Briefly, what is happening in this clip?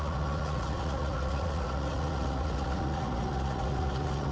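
Mini stock race car's four-cylinder engine heard loud from inside the cockpit, running at low revs with road and wind noise.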